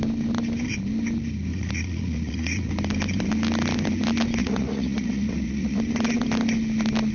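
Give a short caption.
Off-road race car engine heard from inside the car, its revs rising and falling as it is driven hard over rough desert ground, with scattered knocks and rattles from the chassis.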